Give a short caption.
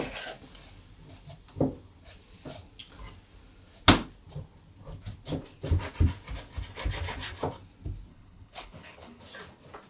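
Kitchen knife cutting raw meat on a wooden cutting board: a few sharp knocks as the blade meets the board, with softer rubbing and scraping of the blade through the meat between them.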